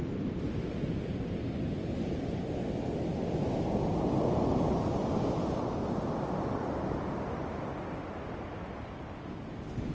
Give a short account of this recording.
at the beach, Sound of the waves